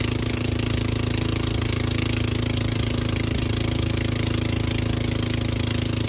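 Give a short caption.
Towing motorboat's engine running steadily at speed, a constant low hum under a loud rush of wind and water noise.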